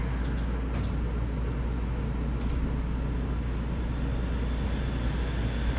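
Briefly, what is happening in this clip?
Steady low hum inside a Shonan Monorail car, a rubber-tyred suspended monorail, as it stands at the platform.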